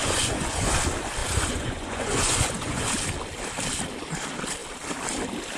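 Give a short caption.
A person wading through a shallow river.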